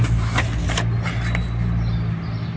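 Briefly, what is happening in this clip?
Thin sketchbook paper being turned by hand, rustling and flicking several times as a page is turned over.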